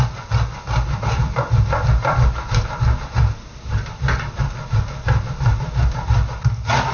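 Food being grated on a stainless steel box grater standing on a wooden cutting board: sausage and hard cheese rubbed over the coarse side in rhythmic rasping strokes, about three a second, each with a low knock from the grater on the board. About six and a half seconds in, the strokes turn faster and sharper as an onion is grated.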